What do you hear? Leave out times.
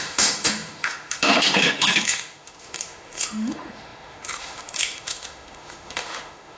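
Wild walnuts being cracked with a metal hammer on a chair seat.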